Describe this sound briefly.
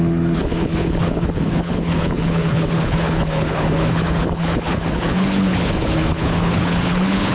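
Boat engine running steadily as the longboat motors upriver.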